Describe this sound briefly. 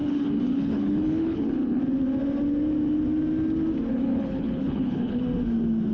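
Legends race car's Yamaha four-cylinder motorcycle engine, heard from inside the cockpit.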